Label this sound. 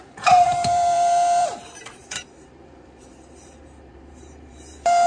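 press motor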